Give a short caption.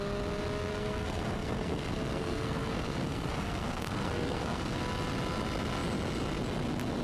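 Triumph Daytona 675R's inline three-cylinder engine pulling while under way.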